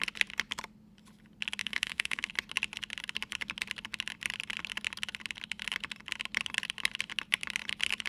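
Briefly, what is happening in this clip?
Continuous typing on a Cake60 mechanical keyboard with lubed and filmed Gateron KS3 Yellow linear switches, a half FR4 plate and ePBT PBT keycaps.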